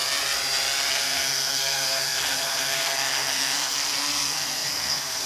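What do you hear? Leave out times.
MikroKopter MK02 quadrocopter's four electric motors and propellers whining as it hovers, the pitch wavering up and down as the motor speeds are constantly adjusted.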